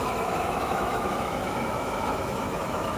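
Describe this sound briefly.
A 500,000 BTU propane weed-burner torch firing into a fire-brick forge.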